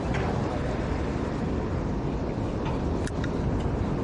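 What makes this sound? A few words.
wind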